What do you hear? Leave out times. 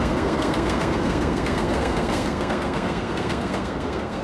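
A New York City subway train passing through the station, its wheels running on the rails.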